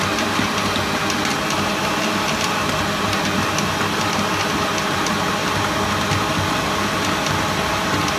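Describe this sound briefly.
Kenwood Major stand mixer running, kneading a heavy bread dough: a steady motor hum with faint, irregular ticks.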